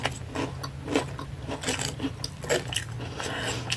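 Close-up chewing of crunchy French toast cereal: irregular crisp crunches and bites with no steady rhythm.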